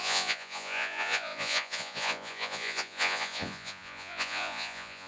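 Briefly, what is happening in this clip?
Wooden street hockey sticks clacking against a plastic ball and the asphalt in repeated sharp knocks, with players shouting during play.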